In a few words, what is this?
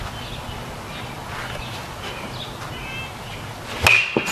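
baseball bat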